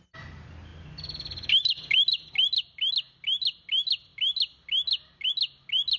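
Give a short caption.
Caged prenjak calling.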